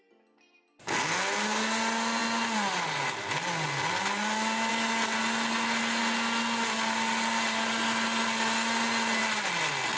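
Panasonic electric blender grinding tomatoes, green chillies and yogurt into a paste. The motor starts about half a second in and runs with a loud, steady hum. A couple of seconds later it briefly slows almost to a stop and spins back up, then cuts off suddenly just before the end.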